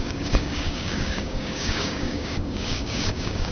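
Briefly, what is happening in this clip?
Satin-gloved fingertips rubbing softly over a camera lens.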